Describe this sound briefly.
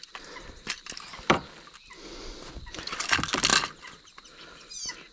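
Irregular knocks, clicks and rustles of handling as a baited fishing trap line with a hooked catfish is hauled in by hand.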